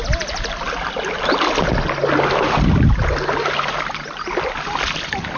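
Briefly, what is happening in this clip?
Water running over a shallow river rapid beside a kayak, with irregular splashes and knocks as a just-hooked fish is played and handled at the boat's side.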